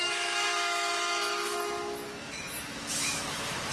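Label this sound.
train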